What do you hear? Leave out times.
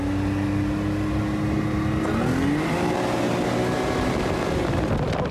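Can-Am Maverick X3 side-by-side's turbocharged three-cylinder engine running at low speed, heard from the open cockpit.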